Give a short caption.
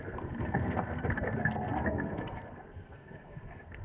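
Scuba divers' exhaled bubbles from their regulators, gurgling and rushing underwater in repeated surges.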